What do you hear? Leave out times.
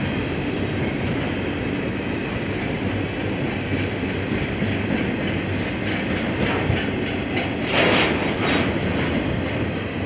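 BNSF freight train cars rolling past.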